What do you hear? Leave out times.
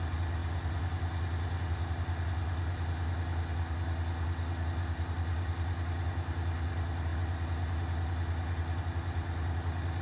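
Rolls-Royce Merlin V-12 engine of a modified P-51 Mustang air racer running steadily in flight, heard from an onboard camera on the tail.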